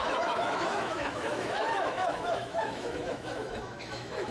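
Audience laughing, the laughter slowly dying down and starting to build again near the end.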